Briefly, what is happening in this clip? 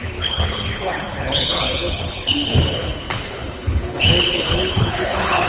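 Badminton rallies on a wooden sports-hall floor: rackets striking shuttlecocks with sharp cracks, sneakers squeaking in short high chirps, and feet thudding on the court, all ringing in a large hall. Voices murmur beneath.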